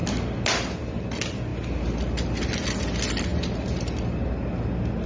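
Light clicks and clatter of rigid white PVC accordion-door panels knocking against each other as they are handled and stacked, scattered irregularly and strongest a little under half a second in, over a steady low hum.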